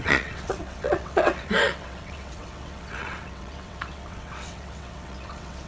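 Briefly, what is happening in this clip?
Shiba Inu puppy giving several short, pitched whines.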